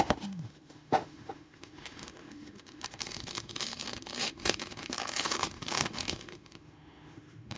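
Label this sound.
card pack wrapper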